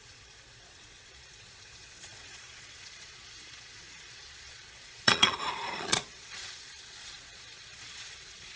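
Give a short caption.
Bacon and chopped hot dogs frying in a pan, with a faint steady sizzle.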